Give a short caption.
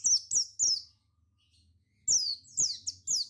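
Buxtoni white-eye (pleci) singing.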